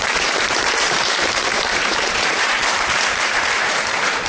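Studio audience applauding steadily, dense clapping at an even level.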